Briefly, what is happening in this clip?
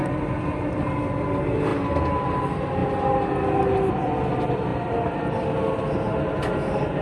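Dubai Metro train running, heard from inside the carriage: a steady rumble with a motor whine that slowly falls in pitch as the train slows.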